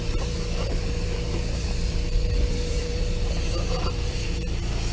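Gravity-feed paint spray gun hissing steadily as it sprays touch-up paint, with a steady hum underneath that stops with a click near the end.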